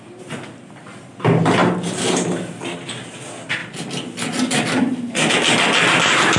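Rough scraping and rubbing as a PVC conduit pipe is worked against a chased brick wall. It starts about one and a half seconds in and grows loudest near the end, with one sharp knock.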